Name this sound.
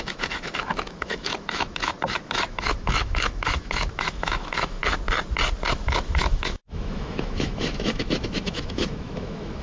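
wood on stone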